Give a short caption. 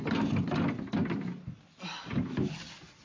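Plastic waste water tank knocking and scraping against the steel spare-wheel cradle as it is lifted and settled into place: an irregular series of clunks and scrapes.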